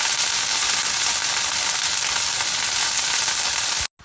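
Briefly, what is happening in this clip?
Garlic sizzling in hot oil in a nonstick frying pan.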